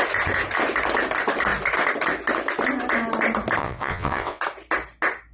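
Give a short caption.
Small audience applauding.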